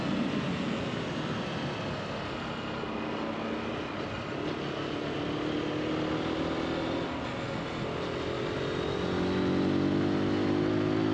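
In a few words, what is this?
motorcycle engine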